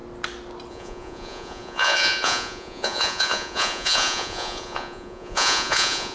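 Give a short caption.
Steel rail sections of a Genie belt-drive garage door opener being slid and snapped together, with irregular metal clanks, rattles and short scrapes, some ringing briefly.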